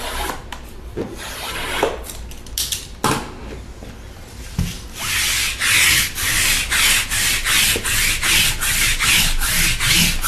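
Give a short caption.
Shrink-wrapped trading-card boxes being handled and their plastic wrap cut and scraped with a small blade: scattered rustling swishes and clicks.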